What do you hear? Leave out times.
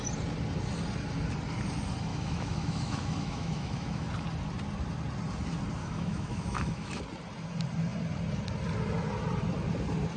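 Ford 6.7-litre Power Stroke V8 turbodiesel of a 2014 F-250 idling steadily with a low hum.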